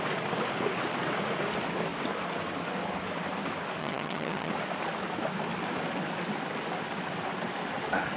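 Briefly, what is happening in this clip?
Rocky mountain creek rushing and splashing over boulders.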